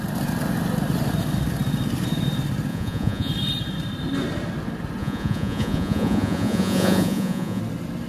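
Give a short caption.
Motor vehicle engine running in street traffic, a steady low rumble.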